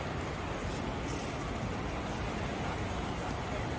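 Steady rumbling noise of a large airport terminal hall, an even wash of ventilation, rolling luggage trolleys and distant crowd, with no single sound standing out.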